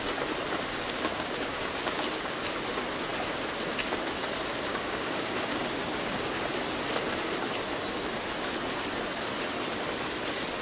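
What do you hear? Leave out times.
Steady rain sound, an even, dense hiss of falling rain.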